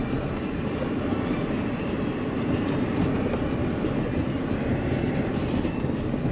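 Cabin noise of a car driving slowly over a rough gravel track: a steady rumble of tyres on loose stones and rutted dirt, with small rattles and clicks.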